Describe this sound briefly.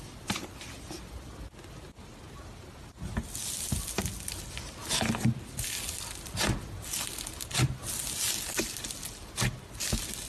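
Slime being played with: irregular crackles and pops as it is pressed and pulled apart.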